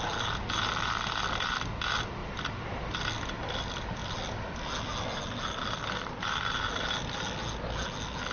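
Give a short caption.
Fishing reel running with a steady ratcheting whir while fighting a large hooked arapaima, broken several times by brief pauses.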